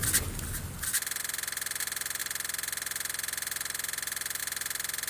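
Fast, sped-up hand sounds, palms rubbing together with sharp taps, cut off abruptly a little over half a second in. A steady, rapidly pulsing buzz follows for the rest.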